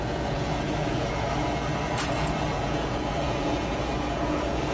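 Steady low hum in the background, with a few light clicks and knocks as a cast-iron shift fork is handled and turned over on a perforated steel sheet, one near the start, one about halfway and one near the end.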